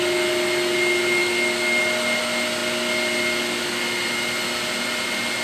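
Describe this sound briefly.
Electric air blower running steadily, a constant whirring hum with a steady whine.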